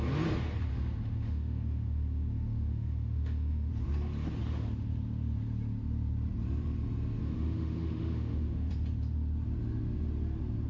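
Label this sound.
UTV engine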